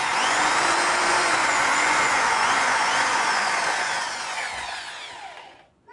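Hand-held electric drill boring into a wooden block with a half-inch twist bit reground off-centre so that it cuts an oversize hole. The drill runs steadily under load for about five seconds, then winds down and stops.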